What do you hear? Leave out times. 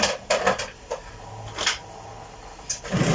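Scattered light knocks, clicks and rustles of things being handled, at irregular moments.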